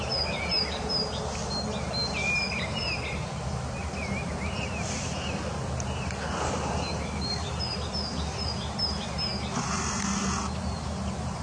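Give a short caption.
Small birds calling.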